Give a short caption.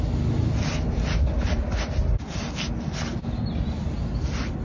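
Paintbrush stroking paint onto a wooden fence rail: repeated scratchy brushing rubs against the wood, over a low rumble.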